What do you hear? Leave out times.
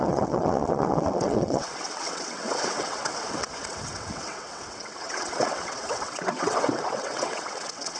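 Seawater sloshing and gurgling around a sea kayak's hull and against nearby rocks.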